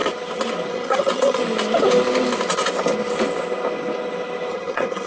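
Scattered sharp clicks and light taps of small robot parts being handled, the loudest a single click about four and a half seconds in, over a faint steady whine.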